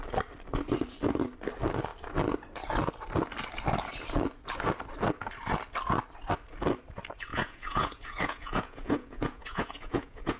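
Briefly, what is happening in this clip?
Hard, clear ice cubes being bitten and chewed, close to a clip-on microphone: a dense, continuous run of sharp crunches and cracks.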